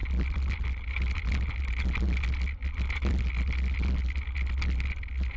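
Wind buffeting a camera on the handlebars of a hardtail mountain bike riding down a rough, leaf-covered dirt trail, with the bike rattling and clattering over bumps.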